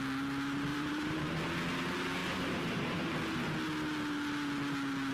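Motorcycle engine running at a steady cruising speed under heavy wind and road noise, its note sagging and rising only slightly.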